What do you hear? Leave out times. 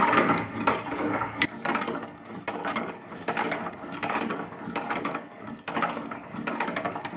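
Restored hand-cranked meat grinder being turned while empty: its auger and crank click and grate metal on metal, rising and falling with each turn.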